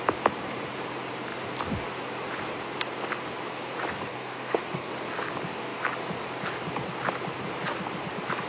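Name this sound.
footsteps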